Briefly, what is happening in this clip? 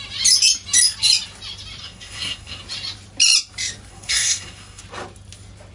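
Pineapple green-cheeked conures giving short, harsh squawks and chirps at irregular intervals, over a steady low hum.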